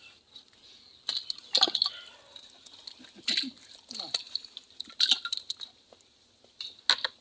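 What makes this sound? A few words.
fish splashing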